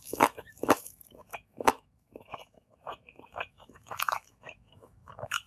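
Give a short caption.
Close-miked mouth sounds of eating chicken curry and rice by hand: steady chewing with many short, wet smacks and clicks.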